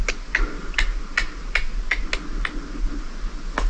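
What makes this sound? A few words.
clicks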